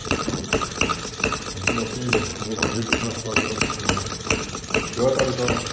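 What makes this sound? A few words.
model engine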